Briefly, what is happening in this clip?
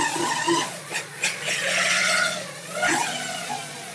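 Small FPV quadcopter's motors whining, the pitch rising and falling with throttle.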